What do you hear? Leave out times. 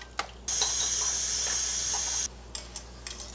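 Kitchen work sounds: scattered light clinks of dishes and utensils over a steady low hum.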